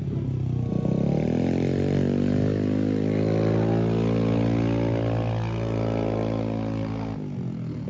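A motor vehicle's engine working hard close by. Its pitch rises about half a second in, holds steady for several seconds, then drops away near the end.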